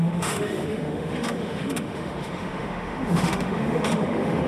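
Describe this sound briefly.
Bus engine and road noise heard from inside the cabin.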